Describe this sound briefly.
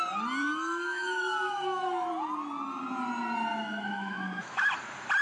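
A passing emergency vehicle's engine and road noise.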